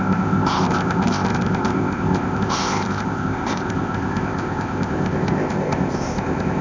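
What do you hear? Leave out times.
Ikon air fryer running: its fan whirs steadily with a hum while its mechanical dial timer ticks evenly.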